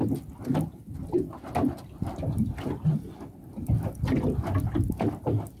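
A plastic lid fanned over a charcoal grill, giving irregular whooshing strokes of air about twice a second, to work up poorly burning charcoal.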